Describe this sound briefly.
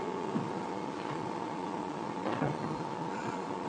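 Interior of a Fukuoka City Subway 1000N series car standing still, with the steady hum of its onboard equipment.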